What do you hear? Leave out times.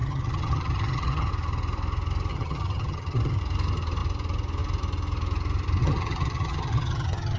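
Farm tractor's diesel engine idling steadily.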